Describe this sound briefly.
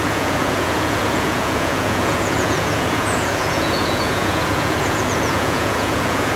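Steady rush of running water from a garden stream.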